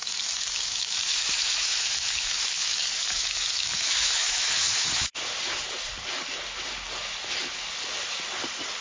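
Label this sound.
frying food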